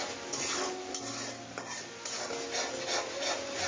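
Metal spatula stirring and scraping chopped onions and garlic paste frying in hot oil in an aluminium karai: a steady sizzle with repeated scraping strokes as the garlic is fried through.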